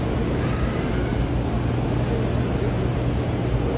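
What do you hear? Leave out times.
Steady low machine hum over the general din of a busy machinery exhibition hall.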